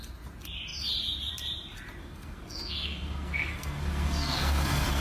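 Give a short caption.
Oriental magpie-robin singing.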